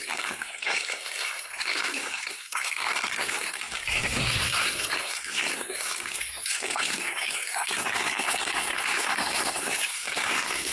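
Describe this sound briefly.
Water trickling and sloshing, with many small irregular splashes.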